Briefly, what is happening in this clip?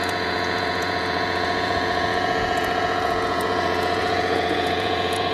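Engine sound of a radio-controlled Caterpillar D9 bulldozer model running steadily.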